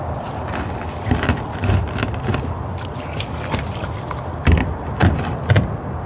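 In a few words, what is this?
ice ball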